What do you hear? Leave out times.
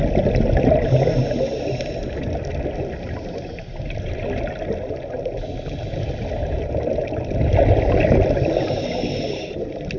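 Underwater sound of scuba divers breathing through their regulators.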